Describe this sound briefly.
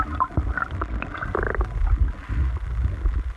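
Underwater sound picked up by a submerged iPhone 7's own microphone: a constant low rumble of moving water, broken by frequent sharp clicks and knocks and short bubbly chirps.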